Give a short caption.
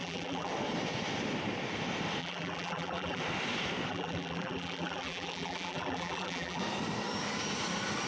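Airbus A321 jet engines spooling up.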